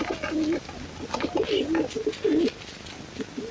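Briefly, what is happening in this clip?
Domestic pigeons cooing in the loft.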